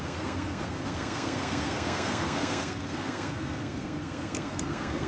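Strong wind buffeting the microphone over a rough, storm-driven sea surging and breaking, with a louder rush midway that stops abruptly. Two brief clicks near the end.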